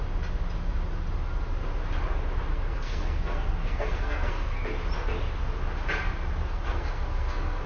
Across the river from me they are building 112 apartments. Sony M10 with Primo boundary array.